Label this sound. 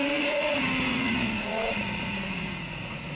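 motorcycle engine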